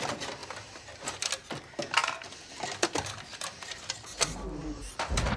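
Rapid small metallic clicks and ticks from a robot's mechanical parts as its chest wiring is handled. Low mechanical sounds swell near the end.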